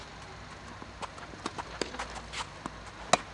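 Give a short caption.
Tennis rally: sharp pops of rackets striking the ball.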